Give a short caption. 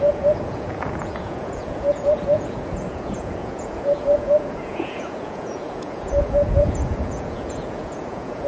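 Eurasian hoopoe singing its soft three-note hoop-hoop-hoop.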